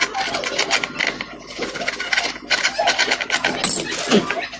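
Light clicks, ticks and rustling from small motorcycle parts and a hand tool being handled, with one sharper click about four seconds in.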